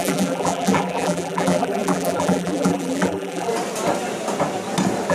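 Fish being chopped with a heavy blade on a wooden block: sharp, regular knocks about two and a half a second.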